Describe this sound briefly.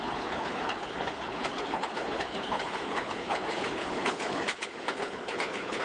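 R160 subway train running along an elevated station platform, its wheels clattering over the rail joints.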